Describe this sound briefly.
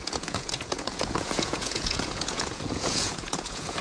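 A wheelchair rolling through brush, its wheels crushing twigs and dry branches in a dense run of crackles and sharp snaps that keeps going without a break.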